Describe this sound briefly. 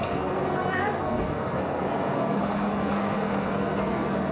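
Cabin noise of a SUNWIN city bus on the move: steady engine and road noise heard from inside.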